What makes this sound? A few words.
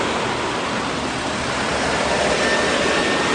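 traffic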